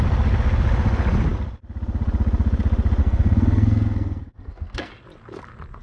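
Suzuki dirt bike's single-cylinder engine running while riding, with a steady rush of noise over it. The sound breaks off abruptly just before one and a half seconds in and picks up again, the engine rising a little in pitch. It cuts off sharply about four seconds in, leaving only faint clicks.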